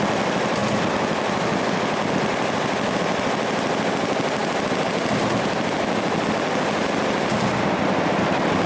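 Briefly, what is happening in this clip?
Automatic fire from many machine guns on a firing line at once, the bursts overlapping into a loud, steady, unbroken din with no single shot standing out.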